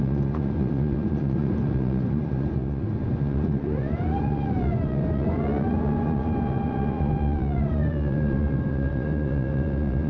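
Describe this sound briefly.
Steady cabin roar of a Boeing 767-300 in its climb, engine and airflow noise heard from a window seat over the wing, with a thin high tone held throughout.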